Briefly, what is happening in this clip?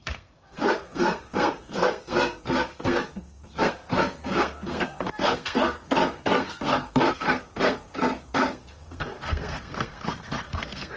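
Coconut meat being scraped by hand on a bench-mounted serrated metal coconut grater.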